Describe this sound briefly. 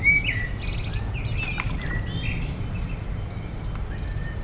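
A songbird sings short chirping, warbling phrases at intervals over a steady high-pitched buzz of insects.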